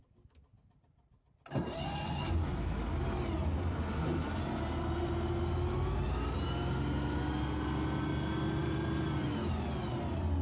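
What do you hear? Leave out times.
FV101 Scorpion armoured vehicle's engine starting.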